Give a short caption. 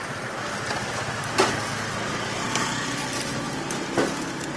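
Steady street traffic noise.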